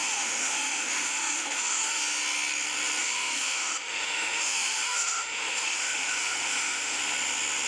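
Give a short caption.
Makita 7-inch angle grinder with a 36-grit grinding disc, running steadily against the cut edge of steel tubing to grind it clean.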